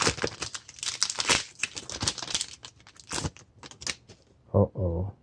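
Foil wrapper of a Pokémon booster pack being torn open and crinkled: a dense crackle for about three and a half seconds, then a few sharp single crinkles.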